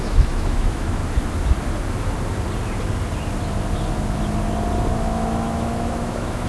Churchbell Village
A small village in Switzerland. The church clock strikes 5 p.m. You can hear a distant sport plane and quietly a car. At the end a dog barks.